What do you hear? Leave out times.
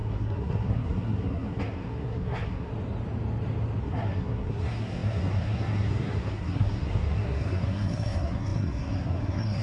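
Passenger train carriage rolling slowly out of the station, with a steady low rumble and a few sharp clicks as the wheels pass over rail joints.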